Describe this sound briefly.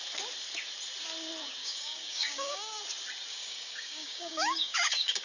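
Baby macaques calling: short rising coos and squeaks scattered throughout.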